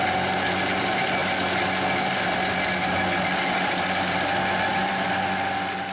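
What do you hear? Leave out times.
A tractor-drawn disc mower-conditioner running steadily as it cuts grass.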